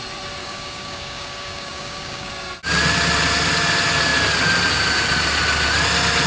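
Electric drill running steadily while boring the marked mounting hole. About two and a half seconds in it breaks off suddenly and comes back much louder, its whine sagging slightly in pitch and then rising again.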